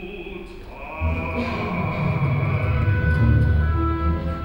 Stadt-Mitte, Düsseldorf, Deutschland - Düsseldorf, opera house, performance
In the auditorium of the "Deutsche Oper am Rhein", during the premiere performance of SehnSuchtMEER by Helmut Oehring. The sound of the orchestra and the voice of David Moss accompanied by the sounds of the audience and the older chairs.
soundmap nrw - topographic field recordings, social ambiences and art places
Nordrhein-Westfalen, Deutschland, European Union